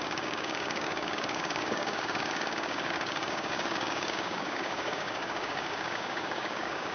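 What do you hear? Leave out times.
Fishing boat engine running steadily with a fast, even knock, under a hiss of wind and sea.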